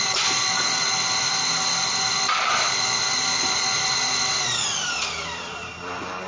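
Zahoransky ET120 CNC brush-making machine running with a steady high-pitched whine, broken by two sharp clacks about half a second and two seconds in, the second followed by a short rush of noise. About four and a half seconds in, the whine falls steadily in pitch as the drive spins down.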